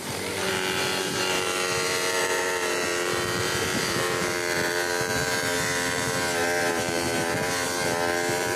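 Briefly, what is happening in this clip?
Pedestal bench polishing motor running with a red foam buffing pad as a plastic headlight lens is pressed against it, a steady motor whine whose pitch wavers up and down under the changing load.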